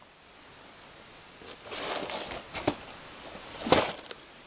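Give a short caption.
Loose finished pole fishing floats rattling and clattering against each other in cardboard boxes as the boxes are handled and tipped, in about seven short bursts.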